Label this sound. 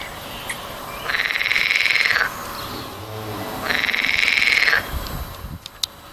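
animal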